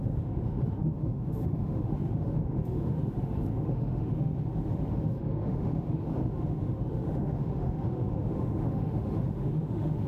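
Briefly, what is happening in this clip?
Car travelling on a highway: steady tyre and road noise with a low engine hum, unchanging throughout.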